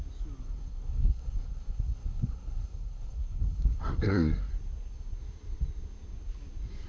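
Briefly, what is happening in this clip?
Wind buffeting the microphone in a gusting low rumble, with faint, indistinct voices in the distance and a couple of brief sharp sounds.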